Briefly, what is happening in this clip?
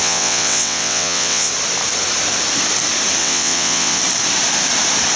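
Rushing water of a creek and waterfall.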